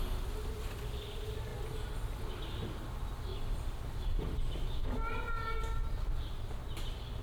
Berlin, Neukölln - balcony at Nogatstraße
(binaural) quiet Sunday morning at the balcony at Nogatstraße. an aimlessly wandering man explaining something to a family who are packing their car for vacation trip.